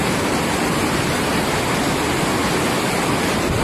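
Fast-flowing floodwater of a swollen river rushing past, a steady dense noise of churning water with a strong low rumble.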